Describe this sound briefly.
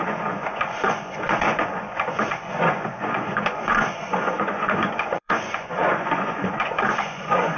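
Sewer inspection camera's push cable being fed down a drain pipe, with irregular clicking and rattling as it runs.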